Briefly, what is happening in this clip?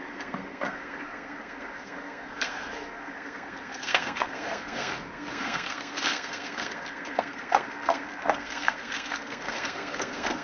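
Protective plastic film being peeled off a 3D printer's enclosure panels.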